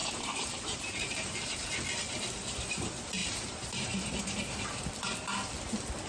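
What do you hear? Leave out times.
Noodles shallow-frying in hot oil in an iron wok, sizzling steadily, with a metal ladle clinking against the wok several times.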